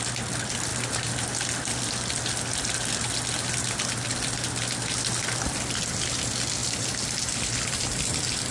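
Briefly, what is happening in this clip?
Moderate rain falling steadily, with many separate drops striking close by and water running. A steady low hum sits underneath.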